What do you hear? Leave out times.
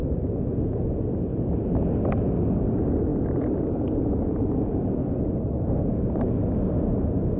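Steady low rushing roar of a waterfall close at hand, with scattered light knocks and scrapes as the climber handles the rope and rock.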